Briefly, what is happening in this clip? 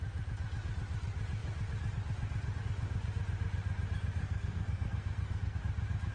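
Triumph Bonneville America LT's 865cc air-cooled parallel-twin engine idling steadily, with an even, rapid low pulse.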